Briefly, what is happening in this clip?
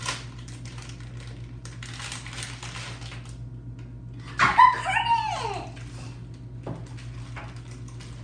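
A foil blind bag being torn and crinkled open by hand, a dense crackling rustle with many small crackles.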